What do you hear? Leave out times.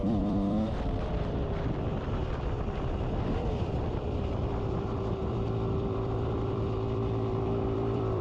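1992 Kawasaki KX250 two-stroke dirt bike engine being ridden, its pitch rising and falling as the throttle is worked.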